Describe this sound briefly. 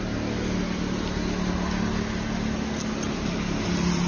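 A motor vehicle engine running steadily.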